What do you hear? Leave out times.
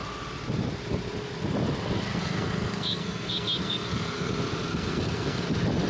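Motorcycles and scooters running along a street in a group ride, a steady engine drone throughout.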